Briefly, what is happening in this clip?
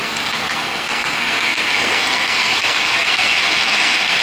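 HO scale model train running along its track: a steady whir of wheels and motor with light scattered clicks.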